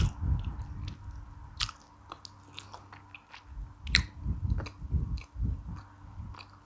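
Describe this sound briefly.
Close-miked chewing of a mouthful of lump chalk.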